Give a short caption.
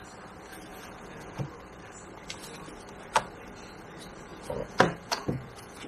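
Small, irregular metallic clicks and rattles of a mini chainsaw's chain links against the guide bar and drive sprocket as the chain is seated by hand in the bar groove.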